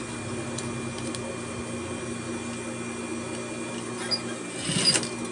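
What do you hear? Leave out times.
Industrial sewing machine stitching a velcro strip onto fabric in several short runs.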